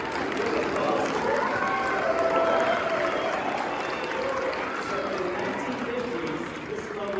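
Audience applauding, with voices from the crowd mixed in, dying down at the end.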